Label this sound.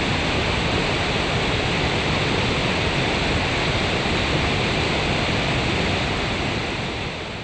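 river rapids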